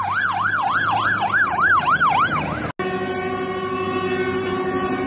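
Fire engine siren in a fast yelp, sweeping up and down about three times a second. After an abrupt break about three seconds in, a steady horn of several notes held together sounds on.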